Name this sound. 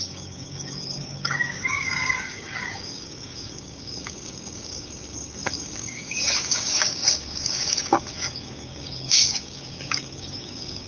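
rooster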